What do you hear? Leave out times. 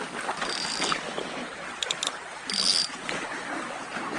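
Steady rush of a shallow, gravel-bed stream flowing.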